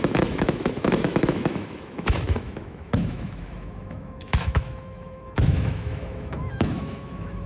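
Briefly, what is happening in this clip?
Fireworks display.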